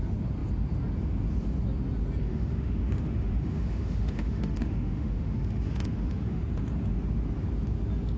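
Airliner cabin noise on approach with flaps extended: a steady low rumble of the engines and airflow, with a constant hum running through it.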